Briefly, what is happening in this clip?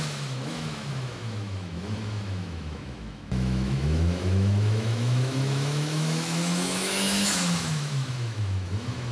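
Turbocharged Honda B18 non-VTEC four-cylinder running under part throttle on a hub dyno, its revs falling.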